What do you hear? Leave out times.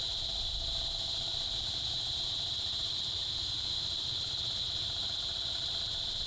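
Steady chorus of insects, a constant high buzz with a faint low rumble underneath.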